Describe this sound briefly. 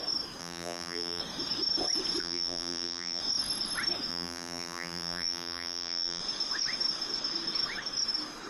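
Rainforest insect chorus: a steady high-pitched trill throughout, with many short chirps scattered over it.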